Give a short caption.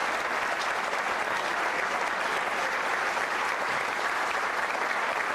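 Audience clapping steadily, a sustained round of applause.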